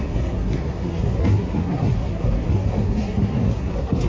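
Rajdhani Express coaches rolling away over the station tracks, a steady low rumble of wheels on rail.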